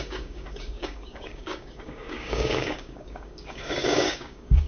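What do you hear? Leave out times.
Eating sounds.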